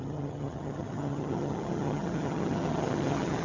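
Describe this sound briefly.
Street traffic noise: a steady rumble of passing vehicles with an engine hum underneath.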